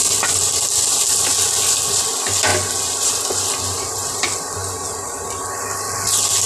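Hot oil sizzling in a kadhai as julienned carrots go in on top of sliced onions and green chillies, with a few light clicks as they are stirred.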